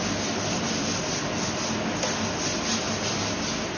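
A chalkboard eraser wiping chalk off a green chalkboard, a dry rubbing hiss in repeated back-and-forth strokes.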